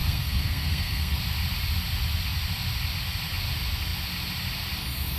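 Car driving, heard from inside the cabin: a steady low engine and road rumble with an even hiss over it.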